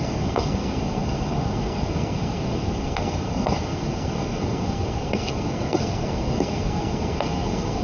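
About eight sharp, scattered clicks and taps from a metal detecting scoop and small stones being handled over the detector coil while soil is sorted for a gold target, over a steady low background hiss.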